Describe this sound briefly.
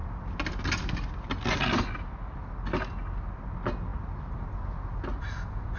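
A few knocks and a short clatter over a steady low rumble.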